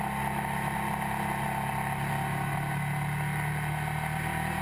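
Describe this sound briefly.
Race car engine heard from inside the cockpit, running hard and loud, its pitch dipping and climbing back up a few times as the throttle comes off and goes back on.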